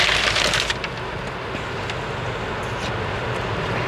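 A brief crackling rustle in the first second, then the steady hum and rumble of a car heard from inside the cabin.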